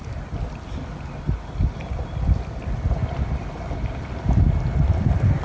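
Wind buffeting a phone microphone: an uneven, gusty low rumble that swells briefly near the end.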